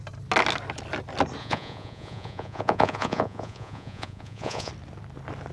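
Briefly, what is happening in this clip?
Insulated electrical wire being pulled and handled by hand, heard as irregular short rustles and scrapes of the cable insulation.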